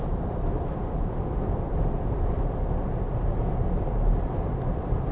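Steady cabin noise of a 2009 Range Rover 3.6 TDV8 turbo-diesel V8 cruising at about 70 mph on cruise control: a low, even rumble of engine and road, the engine turning under 2,000 rpm.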